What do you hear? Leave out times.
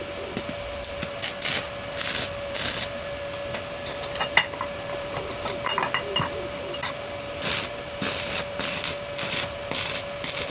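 Stick (arc) welding on steel: the arc crackles and pops irregularly, over a steady hum.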